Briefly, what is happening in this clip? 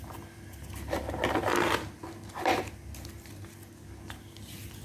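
Small cardboard product box being handled and opened: rustling and crinkling of card and paper, with sharp clicks and snaps from the box flaps.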